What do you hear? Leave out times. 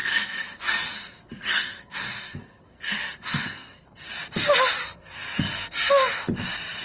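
A woman gasping for breath over and over.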